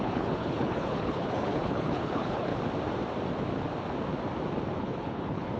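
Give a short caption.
Steady road and wind noise of a 2002 BMW E46 330ci cruising at an even speed, tyres rolling on asphalt, with no distinct engine note standing out.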